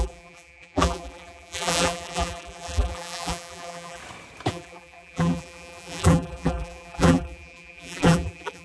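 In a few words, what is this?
chopping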